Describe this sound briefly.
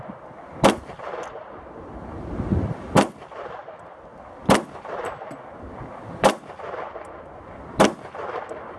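A .45 ACP pistol firing handloaded rounds.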